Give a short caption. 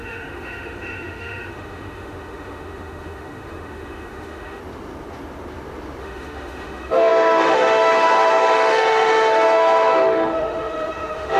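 Diesel freight locomotive approaching with a steady low rumble.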